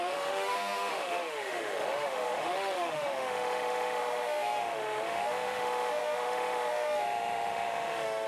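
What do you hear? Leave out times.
Modified Stihl MS661 two-stroke chainsaw running at full throttle in a chainsaw mill, ripping a log lengthwise into a slab, its pitch wavering as it loads in the cut.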